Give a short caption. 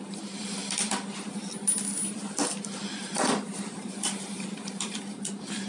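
Small sharp clicks and ticks of plastic and metal as the red plastic scale of a Victorinox Picknicker pocket knife is worked back onto the knife's metal frame.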